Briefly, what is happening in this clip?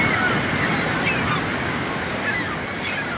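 A flock of birds calling over a steady rushing background, many short cries overlapping.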